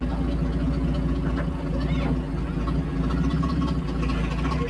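WWII military jeep's four-cylinder engine idling steadily.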